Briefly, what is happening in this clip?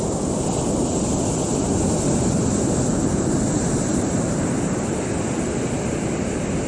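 Steady rushing of wind and choppy open water, slowly swelling and easing, with no bird call.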